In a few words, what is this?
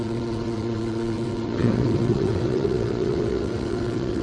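hydraulic baler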